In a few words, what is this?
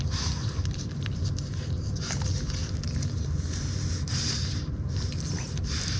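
puppies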